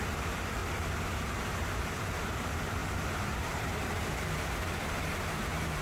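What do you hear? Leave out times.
Steady rush of water pouring down the walls of a 64-foot-high fountain.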